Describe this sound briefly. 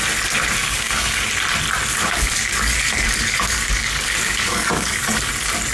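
Garlic butter sizzling gently on low heat in a non-stick pan as cooked lobster halves are laid in and moved with a wooden spoon, with scattered clicks and knocks of shell and spoon against the pan.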